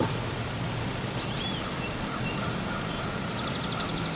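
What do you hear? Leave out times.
Outdoor ambience: small birds chirping now and then, with a short warbling call and a quick rattling trill, over a steady faint hum.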